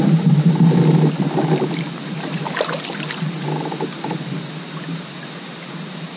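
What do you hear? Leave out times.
Water sloshing and knocking against a fishing kayak's hull.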